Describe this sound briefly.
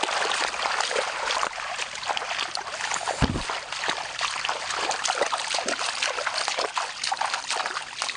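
Birds chirping.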